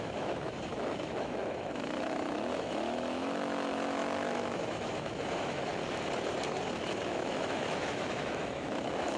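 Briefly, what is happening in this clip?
Dirt bike engine running under way, its revs rising and falling with the throttle, over a steady rush of wind noise.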